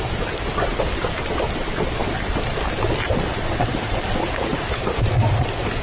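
Underwater sound picked up by a hydrophone as J Pod southern resident killer whales pass: a steady hiss with scattered sharp clicks and a couple of low thumps, one near the start and one about two-thirds of the way through.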